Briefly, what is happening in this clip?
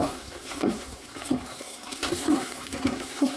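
Tap water pouring into a stainless steel pot of spinach leaves while a hand swishes and rubs the leaves.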